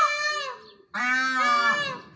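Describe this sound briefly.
Male Indian peafowl (peacocks) calling.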